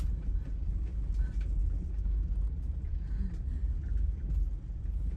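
Steady low rumble of a light-truck motorhome's engine and tyres, heard from inside the cab while it drives along a narrow lane.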